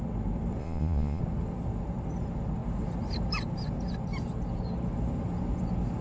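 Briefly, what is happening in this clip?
Steady road and engine noise inside a moving car's cabin.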